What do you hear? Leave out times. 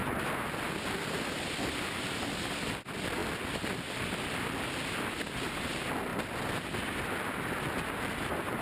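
Steady loud rush of airflow buffeting the microphone of a camera mounted on a radio-controlled flying-wing plane in flight.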